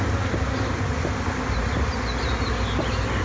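Swarm of honeybees flying around an opened hive, a steady hum of many wings, with a few light taps.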